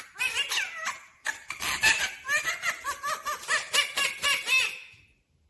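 Rose-ringed parakeet chattering: a quick run of short calls that rise and fall in pitch, several a second, stopping about four and a half seconds in.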